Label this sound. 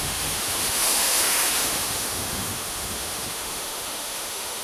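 water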